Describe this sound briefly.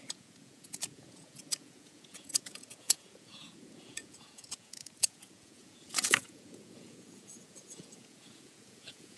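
Scattered clicks, taps and light scrapes of a big knife and pieces of split wood being handled.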